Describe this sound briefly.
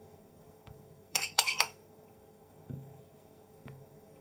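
Metal spoon clinking against a porcelain plate as cheese filling is knocked off it.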